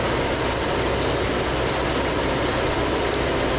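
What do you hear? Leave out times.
Stone slinger truck running steadily, its conveyor belt throwing 3/4-inch crushed stone in a continuous stream. The engine hum mixes with a steady rush of gravel landing.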